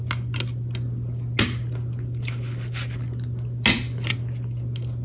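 Plastic DVD case and discs being handled: two sharp clicks, about two seconds apart, as the discs are snapped off and onto the case's centre hub, with lighter taps between. A faint steady low hum runs underneath.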